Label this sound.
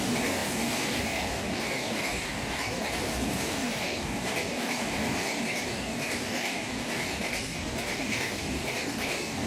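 train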